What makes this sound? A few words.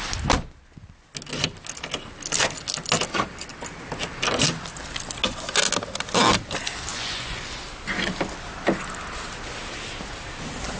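car door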